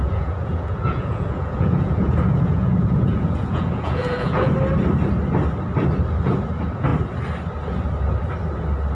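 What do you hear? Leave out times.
Moving passenger train heard from inside its coach.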